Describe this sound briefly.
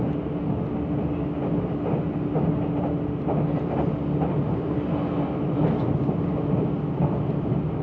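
Inside a 485-series electric train car running at speed: a steady rumble of wheels on rail, with repeated clicks and clacks from the rail joints.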